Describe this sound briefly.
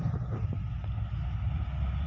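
Hino dump truck's diesel engine running as the loaded-hauling-size truck drives up and passes close by on a rough dirt-and-gravel road.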